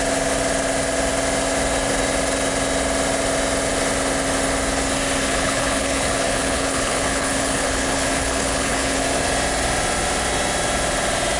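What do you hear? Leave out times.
Park Voyager CNC bridge saw's spinning diamond blade with its water spray running.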